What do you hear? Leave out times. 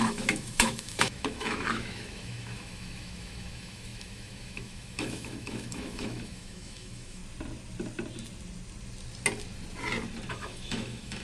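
Sliced onions sizzling as they fry golden brown in oil in a non-stick kadai, with a steel ladle scraping and clinking against the pan as they are stirred.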